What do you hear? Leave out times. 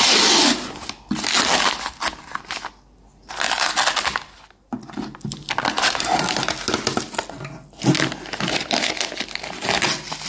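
Peel ply being torn off a cured carbon-fibre repair patch: a series of irregular scratchy tearing rasps.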